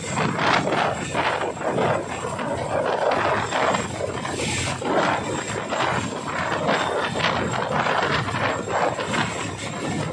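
Boeing CH-47 Chinook tandem-rotor helicopter hovering low and close, its twin rotors and turboshaft engines making a loud, steady noise.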